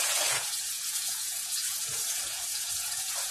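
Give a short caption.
A pot of chicken curry simmering in a metal kadai on a gas stove: a faint, steady hiss with small bubbling pops.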